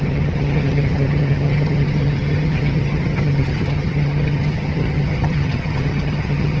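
Steady low outdoor background noise: a dull rumble with a faint low hum and no distinct events.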